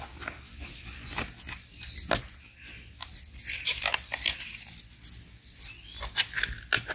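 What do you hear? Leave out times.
Plastic kulfi-mould lids with wooden sticks being pressed and snapped onto filled plastic popsicle cups.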